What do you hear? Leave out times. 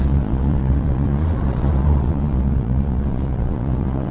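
Steady low rumble of road noise inside a moving car's cabin.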